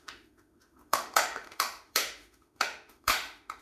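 Sharp plastic clicks and taps, about six in two and a half seconds, as a plastic mounting bracket is fitted onto the back of a SwitchBot solar panel and locks in place.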